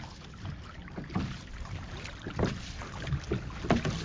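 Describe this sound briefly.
Outrigger canoe crew paddling in unison.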